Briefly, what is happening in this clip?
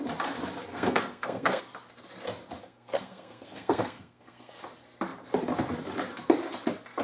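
Parts being pulled out of a cardboard box by hand: a plastic tank, a hose and a power cord rustling, scraping and knocking against the cardboard and the pressure washer's plastic body in uneven bursts.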